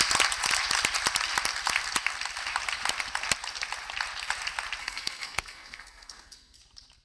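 Audience applauding after a poetry reading, loudest at first and gradually dying away, then cut off abruptly near the end.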